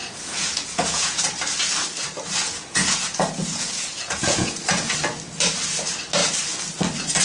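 Hands mixing partly frozen strips of salted meat in a stainless-steel tray: soft handling noise with scattered clicks and knocks of meat and fingers against the metal.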